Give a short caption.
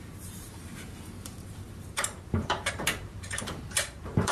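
Wrench and metal parts on a small engine being unbolted.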